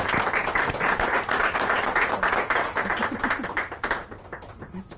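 Audience applauding; the clapping is dense at first, then thins out and dies away after about four seconds.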